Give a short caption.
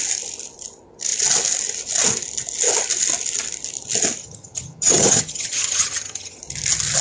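Plastic wrapping crinkling and rustling as it is handled and pulled off a Bluetooth speaker, in irregular bursts with a few sharper crackles.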